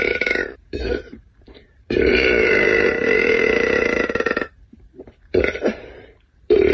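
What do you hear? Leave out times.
A woman burping over and over: a string of short burps.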